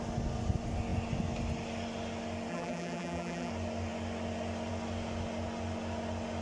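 A steady machine hum with several steady low tones, even in level throughout, and a small click near the end.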